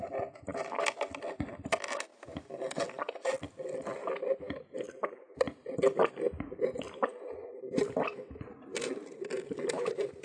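Lemonade being drunk through a plastic straw: repeated sipping and swallowing, with many small wet mouth clicks.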